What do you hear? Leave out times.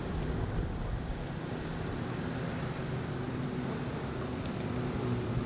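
A motorboat's engines running as it passes through the inlet, over the wash of waves and wind buffeting the microphone.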